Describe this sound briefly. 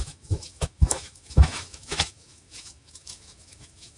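Pink glitter slime being kneaded and squeezed by hand, giving a run of quick sticky clicks and crackling pops.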